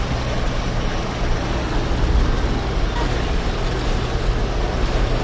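Wind rumbling on the microphone over a steady wash of ocean water, with a low hum underneath.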